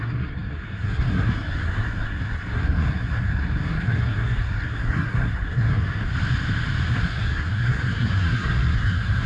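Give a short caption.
Wind buffeting the action camera's microphone over the rush and slap of water under a windsurf board sailing fast in gusty wind, with a steady high whine throughout.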